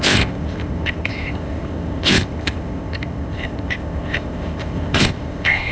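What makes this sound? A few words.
ferro rod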